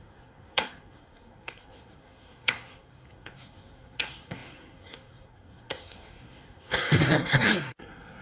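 A man planting smacking kisses on a cat, with a sharp loud smack every second or two and softer ones between. Near the end comes a louder, rough noisy burst lasting about a second.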